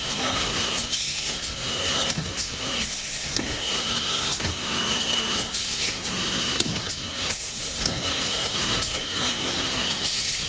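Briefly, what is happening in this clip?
Automatic paint-brush finishing line running: the rotary indexing table and its pneumatic stations clatter and click continuously, over a steady high whine.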